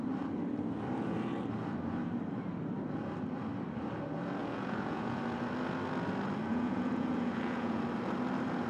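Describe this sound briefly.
Stadium Super Truck V8 race engines running hard on a wet track, the engine note climbing and dropping over and over as the trucks accelerate and shift through the gears, with a hiss of water spray off the tyres.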